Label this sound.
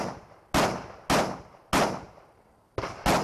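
rifle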